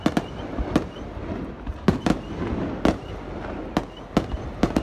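Aerial fireworks bursting overhead in a quick, irregular string of sharp bangs, about a dozen in five seconds, some in close pairs, over the steady hum of a large stadium crowd.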